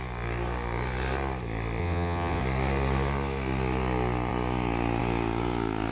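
Off-road motorcycle engine running at low, fairly steady revs, its pitch wavering slightly, heard close up from the rider's seat. A short sharp noise comes about a second before the end.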